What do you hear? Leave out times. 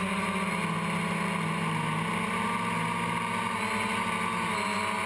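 Multirotor quadcopter's electric motors and propellers whining steadily, heard from the camera on board.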